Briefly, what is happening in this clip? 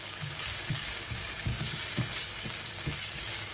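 Sliced mushrooms frying in butter and oil in an enamelled cast-iron pan, a steady sizzling hiss. A wooden spatula stirs them, knocking and scraping against the pan now and then.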